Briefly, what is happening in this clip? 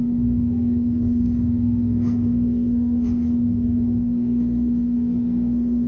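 Steady low hum holding one pitch.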